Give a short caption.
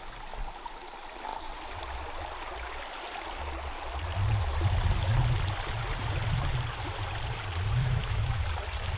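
A small rocky stream rushing and babbling over stones, a steady even rush.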